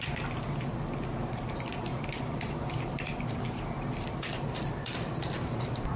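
Crinkly plastic treat bag being handled and pulled open, giving scattered sharp crackles and clicks over a low steady hum.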